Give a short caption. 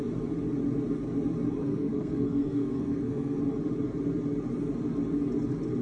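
Kitchen cooker hood extractor fan running, a steady low whir.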